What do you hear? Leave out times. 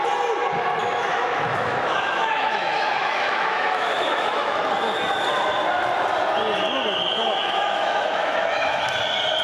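A handball bouncing on a hardwood sports-hall floor during play, with players' and spectators' voices and shouts throughout, in the echo of a large hall.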